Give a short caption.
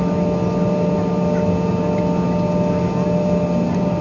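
Steady drone inside a parked airliner's cabin: ventilation and aircraft machinery with a few steady hum tones.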